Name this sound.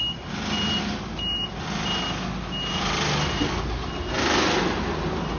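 reversing alarm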